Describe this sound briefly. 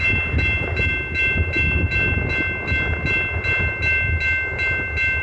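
Railroad grade-crossing bell ringing rapidly.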